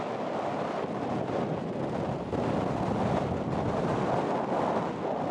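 Wind and small waves washing on a sandy ocean shore: a steady rushing noise that grows a little louder about two and a half seconds in.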